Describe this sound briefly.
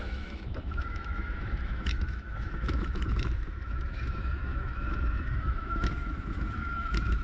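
Wind buffeting the camera microphone and tyres rolling over a rough dirt track, with frequent knocks and rattles from bumps. A steady high whine runs under it.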